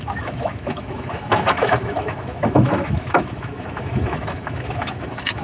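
A few light clicks and knocks of hands working a fishing hook and line in a small boat, over a steady low wash of water and wind around the hull. The sharpest knock comes about three seconds in.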